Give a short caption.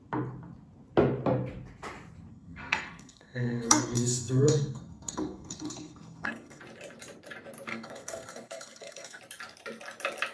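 Metal spoon stirring wet sand in a small glass of water to wash out the dust.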